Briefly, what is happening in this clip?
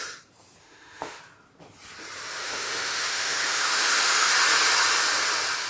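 A person blowing air by mouth through the valve of an inflatable vinyl paddling pool, with four long breathy exhalations and short pauses for breath between them; the last blow is weaker.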